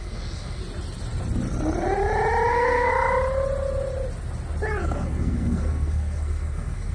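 Bobcat giving a voiced yawn: a drawn-out call that rises in pitch and then holds for about two and a half seconds, followed by a shorter falling note as the yawn closes.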